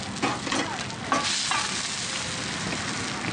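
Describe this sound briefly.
Food frying and sizzling as it is stir-fried in a hot pan.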